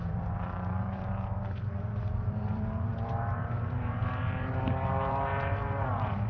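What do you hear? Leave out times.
An engine heard out of sight.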